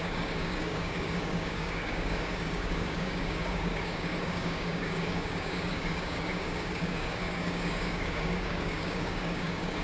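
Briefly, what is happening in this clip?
Steady whirring hum of an electric fan blowing, together with the running of an exercise bike being pedalled. It is unchanging throughout, with a low steady drone underneath.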